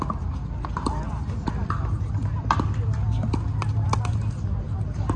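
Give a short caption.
Pickleball rally.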